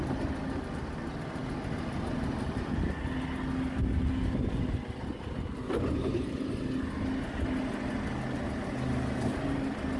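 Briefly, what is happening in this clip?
Recycling truck's engine running steadily at a constant pitch.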